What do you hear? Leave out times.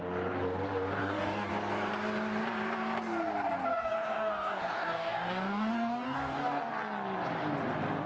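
Toyota Chaser JZX100 drift car's engine revving up and down again and again through the slides, with tyre squeal.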